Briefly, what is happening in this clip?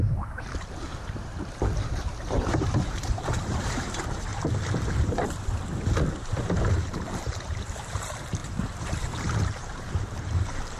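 River current splashing and rushing against a canoe hull right at the microphone, with wind buffeting the microphone in low rumbling gusts.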